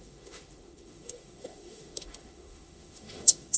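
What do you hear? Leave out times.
Flat screwdriver working the screws of a small metal valve body off a throttle body.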